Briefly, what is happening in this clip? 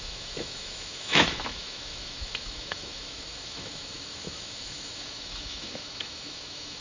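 Steady high-pitched drone of insects calling.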